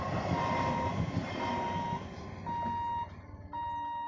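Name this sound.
train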